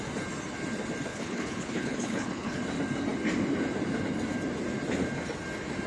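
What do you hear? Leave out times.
Freight train wagons rolling past close by, a steady rumble and clatter of wheels on the rails with a few sharp clicks. A thin, steady high-pitched tone runs over it.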